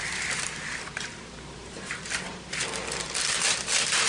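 Rustling and crinkling of a diamond painting canvas and its clear plastic film as it is handled and laid flat. The sound is loudest as a crackly stretch starting about three seconds in.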